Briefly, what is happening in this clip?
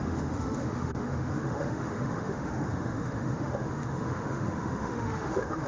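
Steady rush of water churning out of a dam spillway into the river below.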